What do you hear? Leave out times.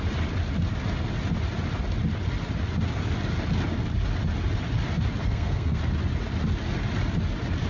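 Hard rain falling on a car's roof and windshield, heard from inside the cabin over the steady low rumble of the car.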